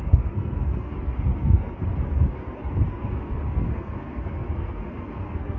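Continuous low rumbling background noise with a fainter hiss above it, rising and falling unevenly.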